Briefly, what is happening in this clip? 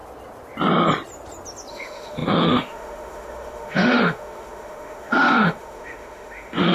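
Animal calls repeating loudly.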